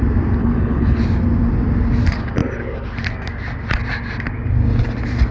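Steady low wind rumble on the camera microphone, with sharp knocks and rubbing between about one and a half and four and a half seconds in as a hand handles the camera.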